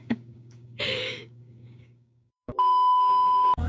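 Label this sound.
test tone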